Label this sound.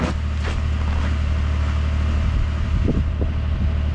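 truck engine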